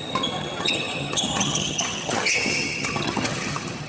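Court shoes squeaking on a wooden badminton court floor during a rally, mixed with sharp racket-on-shuttlecock hits and footfalls. Several short squeaks come in quick succession, with the loudest hit about two and a half seconds in.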